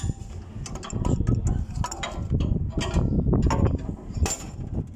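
Irregular metal clinks and knocks as a forklift's broken exhaust pipe and its torn mounting bracket are handled and moved by hand.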